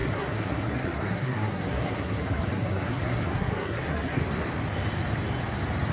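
Steady rumbling outdoor background noise with a faint hiss, without any single distinct event.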